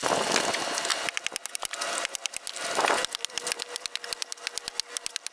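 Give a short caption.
Axe blows biting into tree limbs: many sharp knocks in quick, irregular succession, with a few short scraping noises between them.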